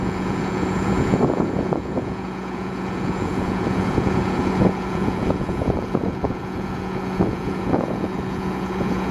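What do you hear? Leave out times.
1997 International 4900 bucket truck running steadily, powering the hydraulics as its aerial boom is lowered: an even hum with scattered light knocks.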